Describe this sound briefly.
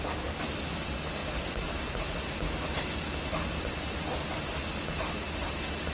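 Mechanical pencil scratching on sketchbook paper in short, light strokes, with small scattered ticks as the lead touches down, over a faint steady room hum.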